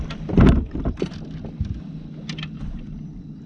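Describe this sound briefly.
Knocks and thumps on a boat's deck, a few sharp ones.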